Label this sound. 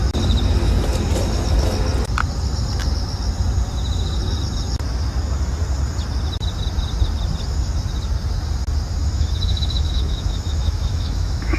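insects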